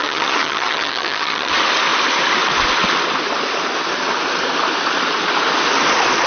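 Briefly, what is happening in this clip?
A small creek running shallow over flat bedrock and stones: a steady, even rush of moving water.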